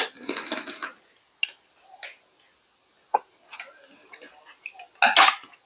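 Light clicks and knocks of kitchen work with utensils. It opens with a short rustle and ends with a louder clatter about five and a half seconds in.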